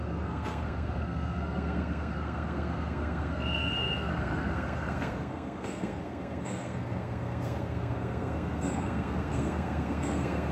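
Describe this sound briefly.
D19E diesel-electric locomotive's engine running as the locomotive rolls slowly up to its train, growing steadily louder.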